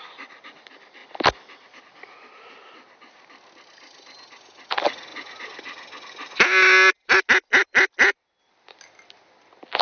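Duck call blown in a hunting-retriever training field: one long quack and then five quick quacks. A single sharp shot follows about two seconds later, marking the thrown bird. There is also a single click about one and a half seconds in.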